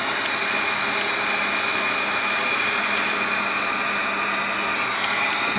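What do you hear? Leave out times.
Wagner electric heat gun running steadily, its fan blowing hot air to shrink heat-shrink tubing over a wire.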